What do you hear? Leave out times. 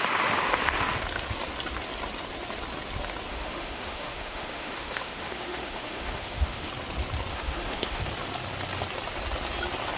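Rain falling steadily.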